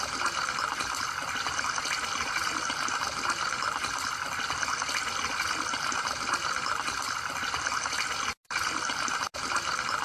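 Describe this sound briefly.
Aquarium water bubbling and trickling steadily, the sound of the tank's filter running.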